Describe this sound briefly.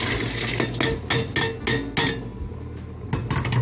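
Dried navy beans poured from a stainless colander into a steel pot of water: a short rush of pouring.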